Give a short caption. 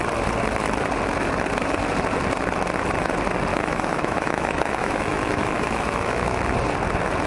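O.S. .40 glow engine of an RC model plane running hard for takeoff and climb, heard from a camera mounted on the airframe.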